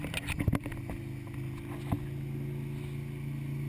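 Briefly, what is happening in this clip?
Motorboat engine running steadily at speed over rushing wake water.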